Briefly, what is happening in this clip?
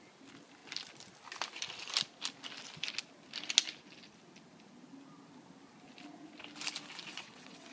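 Dry leaves and grass crinkling and crunching as cats move and nose about in them, in three clusters of quick crackles.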